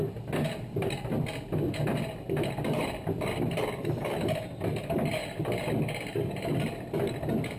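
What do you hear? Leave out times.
Rainforest bobsled sled running down its steel rail track.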